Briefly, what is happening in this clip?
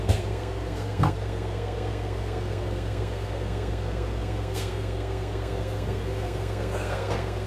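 Steady hum of a window air conditioner running, with a few sharp knocks and clatters from cable being handled at the wall studs and outlet box.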